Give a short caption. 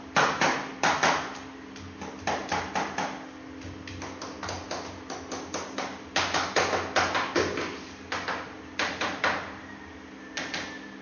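A hammer tapping on slatted wall-cladding panels, fixing them in place, in bursts of quick light strokes with short pauses between.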